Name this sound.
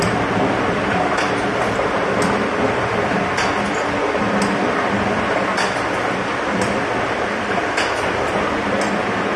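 wire forming machine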